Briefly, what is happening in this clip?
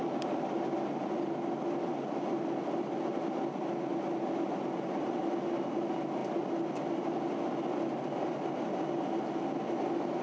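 Steady cabin noise of a Boeing 767-300 airliner in flight, heard inside the cabin: the drone of the engines and the rush of air over the fuselage, with a constant low hum.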